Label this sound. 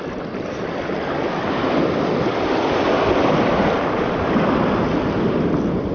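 waves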